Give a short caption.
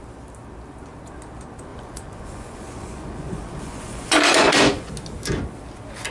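Light clicks and clinks of small steel bolts, nuts and washers being handled and started onto a motorcycle transmission mounting plate.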